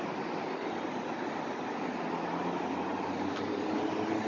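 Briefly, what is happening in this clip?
Steady road traffic: cars passing on a multi-lane city street.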